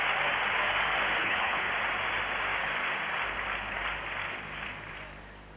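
A crowd applauding, the applause dying away over the last two seconds.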